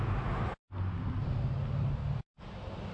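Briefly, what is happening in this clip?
Outdoor background noise cut into short clips, broken by four brief dropouts to silence.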